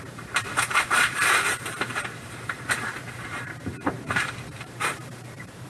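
A padded paper envelope rustling and crinkling in the hands as it is opened, with scrapes and small clicks as a plastic graded-card slab is drawn out. The handling is busiest in the first two seconds, then thins to scattered rustles and ticks.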